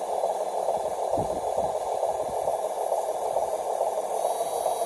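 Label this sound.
RC truck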